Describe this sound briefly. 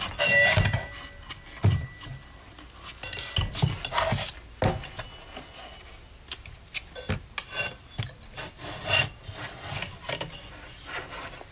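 Plastic squirrel-cage blower fan and motor assembly being picked up and turned over by hand on a tabletop: irregular scraping and clicks of plastic.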